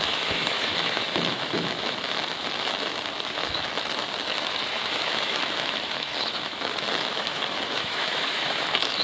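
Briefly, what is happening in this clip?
Steady rain falling, with small waves of the Baltic Sea lapping at the sandy shore.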